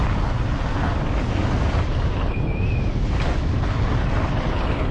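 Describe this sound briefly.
Steady wind rumble buffeting the rider-mounted camera microphone at speed down a dirt trail, mixed with rolling tyre noise on the dirt.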